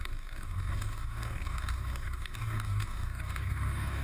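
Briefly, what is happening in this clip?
ATV engine running while riding a rough gravel forest track, its low rumble rising and falling with the throttle, under a steady rushing noise from the ride, picked up by a camera mounted on the rear of the quad.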